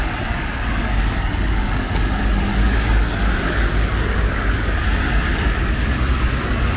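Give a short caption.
Steady city-street traffic noise with a continuous low rumble and no distinct separate events.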